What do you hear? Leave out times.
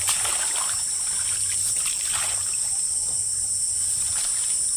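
A steady high insect drone, with irregular rustling of weeds and small splashes as plants are pulled and dragged out of a shallow muddy pool.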